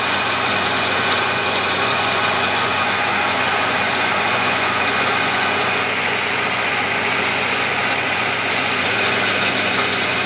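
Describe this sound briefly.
Lathe running, its motor humming steadily while a cutting tool shaves the spinning wooden handle blank.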